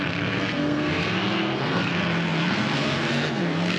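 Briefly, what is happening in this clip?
Off-road race car engines revving up and down again and again as the vehicles run the course.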